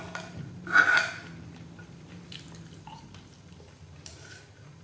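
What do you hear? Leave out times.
Wooden chopsticks and a spoon clicking and scraping against a ceramic plate.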